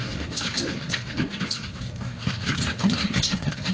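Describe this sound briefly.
Dried bottle gourd shaken by hand, its loose dry seeds rattling against the hard shell and spilling into a stainless steel bowl as a rapid, irregular patter of clicks.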